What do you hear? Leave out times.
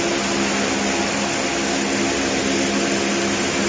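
Desktop fiber laser marking machine running: a steady hum with an even hiss over it.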